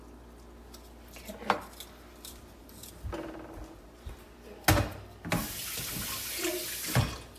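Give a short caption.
Kitchen handling sounds: scattered knocks and clicks of containers and utensils on a countertop over a faint steady hum.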